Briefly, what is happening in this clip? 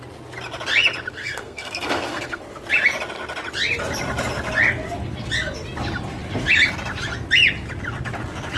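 Cockatiels mating.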